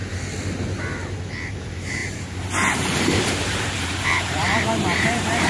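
Crows cawing: short harsh calls repeated, a few spaced ones at first and a quicker run near the end, over steady wind and surf that grows louder about two and a half seconds in.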